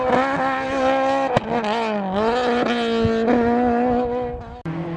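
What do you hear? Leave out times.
Rally hatchbacks, among them a Peugeot 206 and a Peugeot 106, driven hard past the microphone in three separate passes. Their engines rev up and drop back in pitch through gear changes and braking, with tyre squeal at times.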